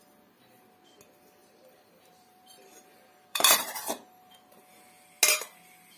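Small stainless steel bowls clattering as they are picked up off a wooden table: a jangling metal clatter lasting about half a second, a little after three seconds in, then a shorter clink about two seconds later.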